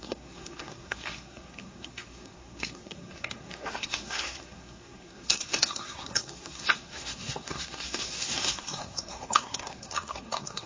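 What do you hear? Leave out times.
Close-miked mouth sounds of biting into and eating a strawberry yogurt jelly stick.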